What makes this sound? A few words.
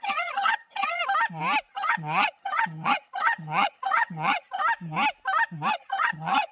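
goose honks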